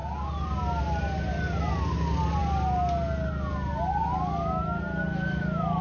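Two or more fire-truck sirens wailing out of step, each rising and falling slowly every few seconds so that the sweeps cross and overlap, over a steady low engine rumble.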